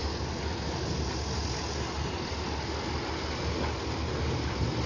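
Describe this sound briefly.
Tractor-driven maize sheller running steadily under load as cobs are fed in: a loud, continuous low mechanical noise of the tractor engine and the threshing drum churning the cobs.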